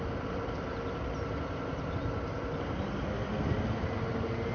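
Large mining haul truck's diesel engine running steadily with a low rumble while its dump body is raised.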